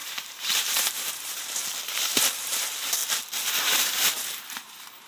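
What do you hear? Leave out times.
Packaging rustling and crinkling in uneven bursts as items are handled and taken out of a box.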